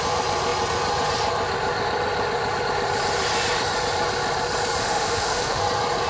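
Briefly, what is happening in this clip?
Huina 580 remote-control excavator's electric motors and gearboxes whining steadily as it swings and moves its boom and bucket.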